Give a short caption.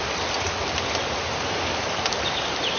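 Snow peas sizzling steadily in hot oil in a frying pan on a gas camp stove.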